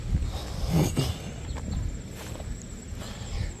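Footsteps and rustling through tall grass and weeds, a few soft steps spread over the four seconds, over a steady low rumble.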